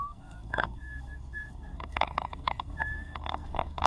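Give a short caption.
Truck cab while driving slowly over rough grass: a low engine and road rumble, with a string of short high whistle-like squeaks.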